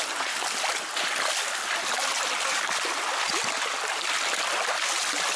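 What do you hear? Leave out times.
Water splashing and sloshing around the legs of people wading through a shallow river, over a steady rush of running water. Later, irregular crunching steps on loose river stones.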